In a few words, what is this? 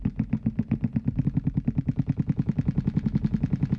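pulsing drone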